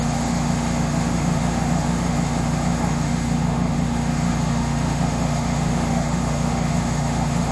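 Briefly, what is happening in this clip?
Forest West portable bandsaw mill running as it saws a stringybark hardwood log, its engine giving a steady note.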